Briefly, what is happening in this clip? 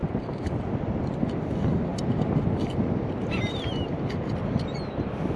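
Steady roar of surf with wind buffeting the microphone on an open beach, with a few short high chirps and scattered light clicks over it.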